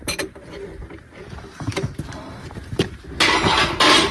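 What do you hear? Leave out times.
Wrench working the nuts on a tractor's rear wheel hub: a series of sharp metal clicks and clinks.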